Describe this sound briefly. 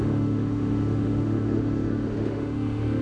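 Small four-stroke outboard motor (a 5 hp Tohatsu) pushing a sailboat at cruising speed, a steady hum with a rushing hiss of water along the hull.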